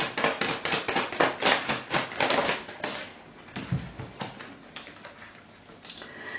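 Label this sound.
playing cards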